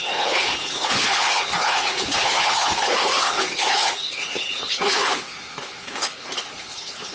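Square steel tubing pieces scraping and knocking on a workbench top as they are slid into place, a longer stretch of scraping followed by a few light clinks near the end.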